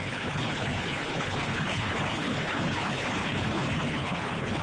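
Steady, even hiss-like background noise with no distinct events.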